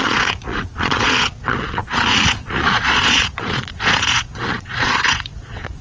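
Packed powdered starch in a cup crunching and scraping as a stick is worked into it, in a quick run of short crunches that stops about five and a half seconds in.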